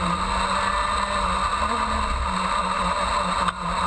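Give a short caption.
KZ2 shifter kart's 125cc two-stroke engine heard from the driver's seat at racing speed, revving hard, its pitch rising and falling again and again through the corners and gear changes.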